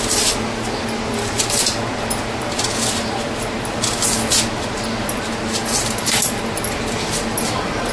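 Onion skins crackling in scattered faint clicks as onions are peeled by hand, with one sharper click about six seconds in, over a steady low hum.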